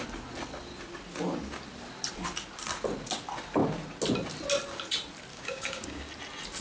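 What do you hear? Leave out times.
Close-up eating sounds.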